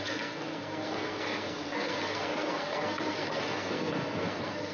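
Tracked hydraulic excavators demolishing a reinforced-concrete canopy: the diesel engine and hydraulics run with a steady hum, under irregular clanks and crunches of the demolition tool working concrete and steel.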